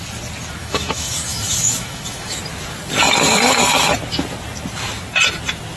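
Bong water bubbling for about a second midway as a hit is pulled through it, followed by a sharp click near the end.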